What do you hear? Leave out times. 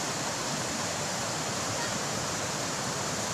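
Steady rush of a rocky mountain stream, water pouring over boulders.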